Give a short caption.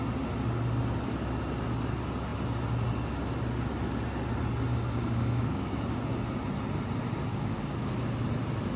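Steady low droning hum of supermarket refrigerated display cases and ventilation, with no sudden sounds.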